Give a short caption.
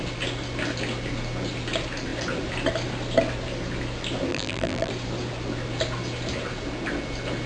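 HHO gas bubbling and gurgling through water in the bubbler, with irregular small pops and drips, over a steady low hum.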